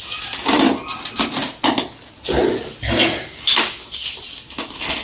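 Ceramic wall tiles being pressed and shifted into tile adhesive by gloved hands: a string of short, irregular scrapes and taps.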